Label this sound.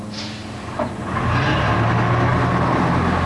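bus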